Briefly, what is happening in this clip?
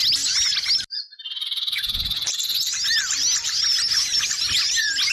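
A dense, busy chorus of many small birds chirping and twittering rapidly and continuously, led by agitated, noisy common iora calls mixed with other small songbirds, as in a layered bird-lure recording.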